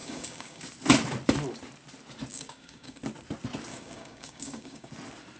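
Packing tape being pulled and peeled off a cardboard box by hand: two sharp, loud tearing sounds about a second in, then lighter crackling and rustling of tape and cardboard.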